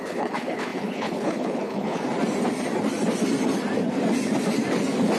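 Passenger train running along the track, a steady noise of wheels on rail with irregular clicks over the rail joints, growing slightly louder.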